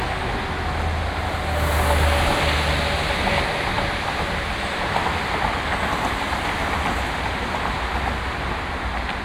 A100, Innsbrucker Platz
10.09.2008 16:05
on bridge over autobahn A100, rush hour, very violent noise